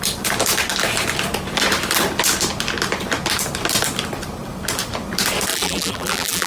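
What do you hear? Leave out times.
Clear plastic resealable bag crinkling in quick bursts as it is handled and pulled open.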